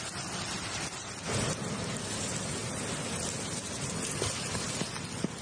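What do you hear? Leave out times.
A whole chicken roasting over a wood fire, its fat and juices sizzling in a dense, steady hiss with a few faint crackles.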